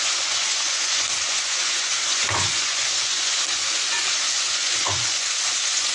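Chopped onion, carrot and cabbage sizzling in a frying pan as they are stirred, with a few short knocks of the utensil against the pan.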